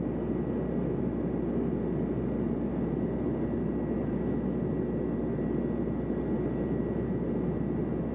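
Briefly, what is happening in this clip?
Steady cabin noise inside a Bombardier CRJ700 airliner in flight: the constant rumble of airflow and its rear-mounted turbofan engines, with a faint high steady whine above it.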